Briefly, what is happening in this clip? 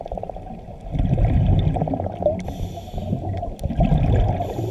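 Scuba diver breathing underwater through a regulator.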